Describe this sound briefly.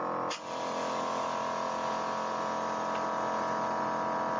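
Small electric air compressor of a trailer air-ride suspension running with a steady hum while the front lift axle is raised.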